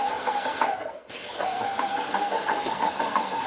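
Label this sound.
paint sprayer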